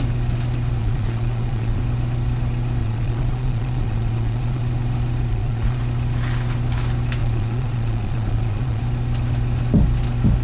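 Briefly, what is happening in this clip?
Steady low electrical hum, with faint scratches of a paintbrush working paint on canvas.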